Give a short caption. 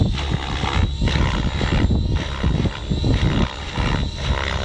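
Align T-Rex 700E electric RC helicopter flying aerobatics: the main rotor blades whoosh in repeated swells as the blade pitch changes, over a steady high whine from the motor and gears.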